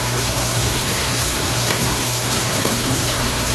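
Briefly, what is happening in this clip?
Salmon croquettes frying in hot grease in a skillet: a steady sizzle with fine crackling.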